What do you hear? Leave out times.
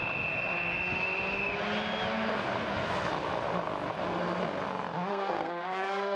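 Rally car engines revving hard as the cars pass one after another, pitch climbing and dropping again through gear changes and lifts.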